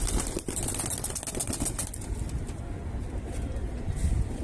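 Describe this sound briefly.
Domestic teddy high-flyer pigeons.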